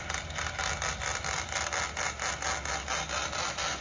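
Electric hand drill boring through a steel flange, the motor running steadily under load with a fast, even pulsing as the bit cuts the metal.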